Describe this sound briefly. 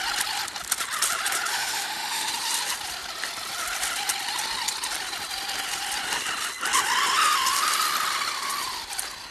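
WLtoys 12428 RC crawler's electric motor and gearbox whining as it drives over dirt and sand.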